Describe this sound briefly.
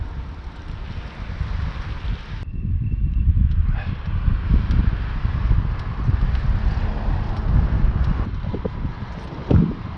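Wind rumbling on the microphone of a camera carried on a road bike during a climb.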